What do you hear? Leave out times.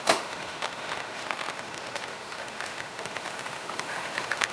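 Outdoor ambience beside a wet cyclocross course.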